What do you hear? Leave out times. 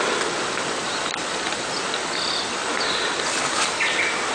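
Forest ambience.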